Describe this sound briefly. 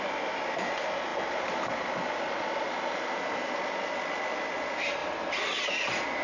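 Servo motors of a 3D-printed InMoov robotic hand running in five short bursts as its fingers move, over a steady mechanical hum, with a few light clicks.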